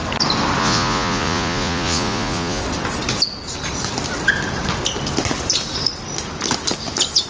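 Football played on a hard outdoor court: shoes squeaking and scuffing on the surface, with sharp knocks of ball kicks and footfalls. A steady hiss fills the first few seconds, and the squeaks and knocks come thick from about halfway on.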